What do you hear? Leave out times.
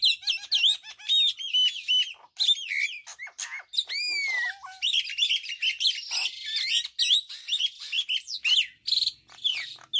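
A young jalak suren (Asian pied starling) and a jalak nias (Nias hill myna) calling back and forth with loud, rapid chirps, whistles and squawks.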